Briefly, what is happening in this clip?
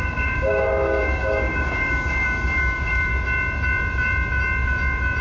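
Railroad grade-crossing warning bell ringing steadily while a train's horn sounds several blasts of a chord, some long and some short, over a low rumble.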